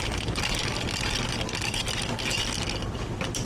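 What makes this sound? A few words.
ice stirring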